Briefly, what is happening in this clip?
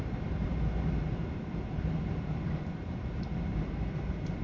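Steady cabin roar of a Boeing 777 in flight, jet engine and airflow noise heard from inside the passenger cabin, with a deep hum and a faint steady whine.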